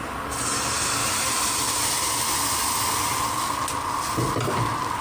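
Baghrir semolina batter sizzling and hissing as it hits a hot frying pan. The hiss starts suddenly and slowly eases off. Two sharp clicks of a utensil come a little before the end.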